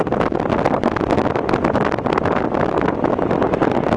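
Steady loud rush of wind buffeting the microphone, mixed with the takeoff roar of a distant Airbus A380's four jet engines, full of short crackles.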